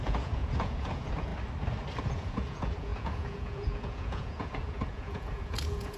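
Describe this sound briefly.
Passenger coaches of an excursion train rolling past.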